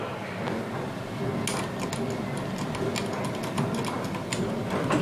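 Irregular string of sharp clicks and taps as the elevator car's push buttons are pressed, starting about two seconds in, over a low steady hum.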